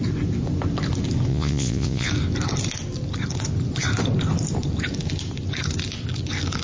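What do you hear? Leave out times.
Cat chewing and biting a raw gizzard, with many short wet clicks and crunches from its teeth. A steady low hum runs underneath.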